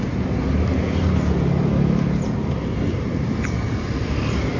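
Road traffic running past, a steady low engine rumble that swells as a vehicle goes by between about one and three seconds in.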